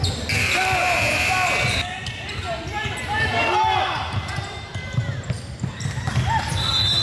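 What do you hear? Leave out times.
Basketball game play on a hardwood gym floor: the ball bouncing and feet thudding, with short sneaker squeaks, under indistinct voices of players and spectators, echoing in the large hall.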